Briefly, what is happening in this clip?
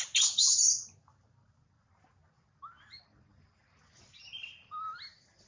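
Baby macaque squealing.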